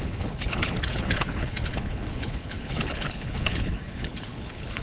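Wind buffeting the microphone on a mountain bike riding down a dirt flow trail, with irregular rattles and clicks from the bike and tyres over rough ground.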